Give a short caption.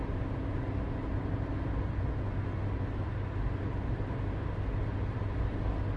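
Steady low mechanical rumble with a faint constant hum, like distant engines heard outdoors; it does not change in level throughout.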